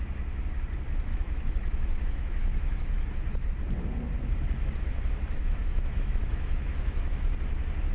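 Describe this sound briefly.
Rain and rushing flash-flood water heard from a vehicle, over a steady low rumble.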